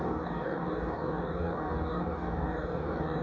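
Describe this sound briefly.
Single-engine light aircraft in cruise: the piston engine and propeller make a steady drone, heard from inside the cabin.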